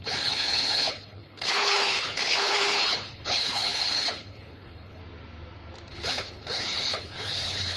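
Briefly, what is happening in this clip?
Ryobi BD123 12V cordless drill-driver run in many short trigger pulls.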